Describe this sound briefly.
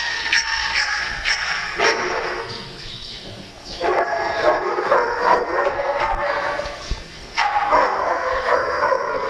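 A pack of dogs barking and yipping at play, many voices overlapping in a near-continuous din with a few short lulls.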